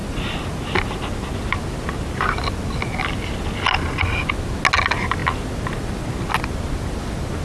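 Dry leaf litter crackling and rustling under hands close to the microphone: scattered small crunches, with a louder cluster of crackles about three and a half to four and a half seconds in.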